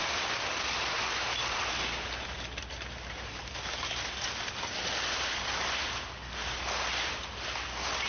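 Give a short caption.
Many wire-linked metal bottle caps rustling and clinking against each other as a bottle-cap sculpture is moved: a dense, continuous patter of small metallic clicks that swells and eases.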